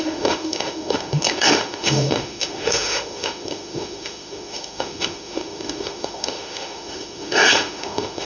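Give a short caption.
Close-miked chewing and crunching of crunchy chatpate, a spicy Nepali snack of crushed dry noodles.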